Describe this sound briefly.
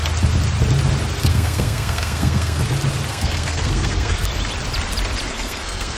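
Heavy rain falling steadily with a constant hiss, over rolling thunder.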